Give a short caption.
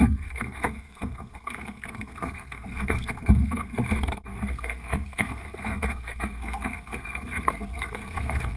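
Water rushing and slapping against a small Optimist sailing dinghy's hull as it sails, with wind buffeting the microphone; the loudness rises and falls unevenly, heaviest in a low rumble.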